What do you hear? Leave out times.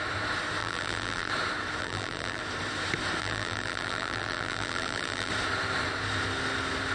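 A vehicle travelling at freeway speed: steady engine drone with road and wind noise.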